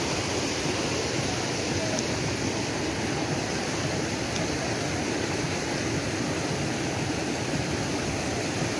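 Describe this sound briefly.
Shallow mountain stream rushing steadily over rocks and small rapids.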